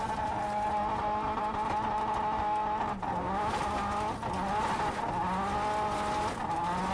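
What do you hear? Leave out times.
Dodge Dart rally car's engine held at high revs, its pitch wavering up and down as the throttle is worked, with tyres sliding on loose dirt.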